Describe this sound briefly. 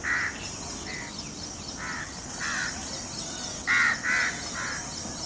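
Birds calling: short calls, singly and in quick pairs, scattered through.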